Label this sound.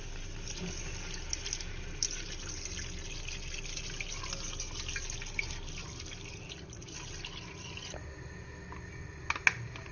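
hiss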